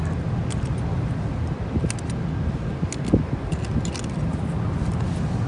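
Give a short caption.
A steady low outdoor rumble, with scattered light clicks and snips as scissors cut into a dead needlefish on concrete.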